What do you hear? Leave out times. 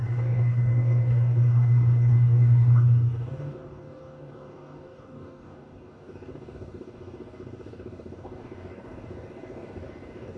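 CNC-converted PM-30 benchtop milling machine running.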